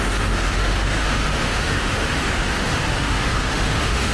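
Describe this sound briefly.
Heavy rain with large drops pattering on an umbrella, a steady dense hiss, over a low rumble.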